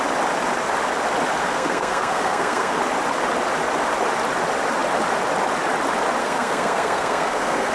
Près du nant du Forezan une petite rivière au calme près de la ferme du Forezan à Cognin.
France métropolitaine, France, 29 July 2021